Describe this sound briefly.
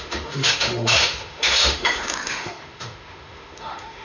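Metal spoon clinking and tapping against a hotpot and dishes: a scattered series of sharp clicks and knocks, with some voices in the background.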